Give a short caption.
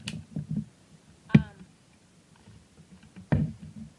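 A plastic SIG P226 airsoft spring pistol being handled: a run of clicks and knocks from its parts.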